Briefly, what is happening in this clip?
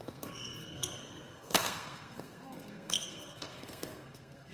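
Badminton rallies: a shuttlecock struck back and forth by rackets, sharp hits at irregular intervals echoing in a sports hall, with short squeaks of court shoes on the floor.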